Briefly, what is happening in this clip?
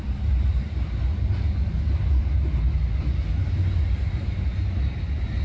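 Freight train's hopper cars rolling past: a steady low rumble of wheels on rail.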